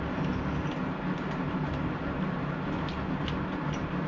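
Steady low background hum with a few faint, short clicks of a person eating from a spoon and chewing.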